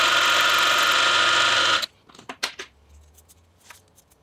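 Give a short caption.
Milling machine spindle running steadily as an end mill cuts into the brass back piece of the box.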